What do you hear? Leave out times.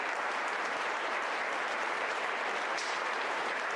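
Audience applauding: many hands clapping together, steady and loud throughout.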